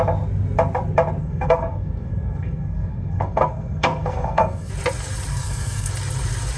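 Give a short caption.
A wooden spatula knocking in a nonstick frying pan: a string of sharp clacks that ring briefly.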